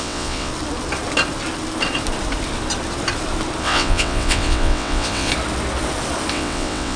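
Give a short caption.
Millet pancakes (sususbukkumi) sizzling as they fry on a flat steel griddle, with scattered clicks and scrapes of a metal spatula pressing and turning them.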